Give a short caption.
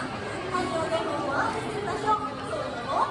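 Several voices chattering and calling out over one another, some of them high-pitched.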